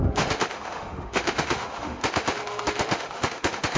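Submachine gun fired in several short fully automatic bursts of rapid shots, starting about a third of a second in.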